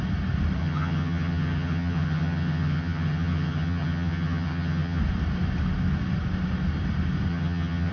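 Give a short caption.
Steady low rumble with an airy rush inside the cabin of a Boeing 787-8 airliner, with a few faint clicks.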